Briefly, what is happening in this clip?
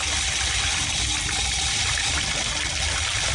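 Water from an outdoor tap pours in a steady stream into a plastic basin as cut eel pieces are rinsed by hand.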